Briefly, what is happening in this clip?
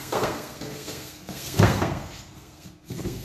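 Large cardboard appliance carton being opened and pulled off by hand: cardboard scraping and rustling, with four dull knocks spread through.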